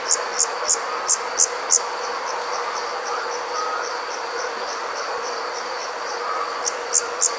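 Night insects chirping in summer. Loud high chirps come about three a second, stop after two seconds and start again near the end, over a steady high trill and fainter regular ticking from other insects.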